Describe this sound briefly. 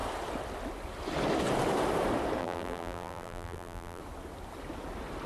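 Sea waves breaking on the shore.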